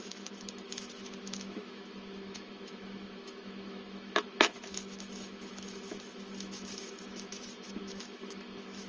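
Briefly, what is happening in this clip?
Stiff kraft paper being handled and rolled into cones, with rustling, scraping and a few sharp taps.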